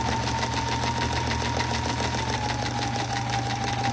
A home sewing machine
clothing, machine, mechanical, sewing, sewing-machine